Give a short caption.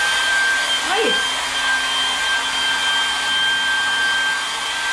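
Compact travel hair dryer running steadily, blowing air with a high motor whine over the rush of air, working normally.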